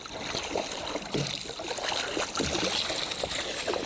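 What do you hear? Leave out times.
Water lapping and splashing against the hull of a drifting boat, a dense, continuous wash of small splashes and drips.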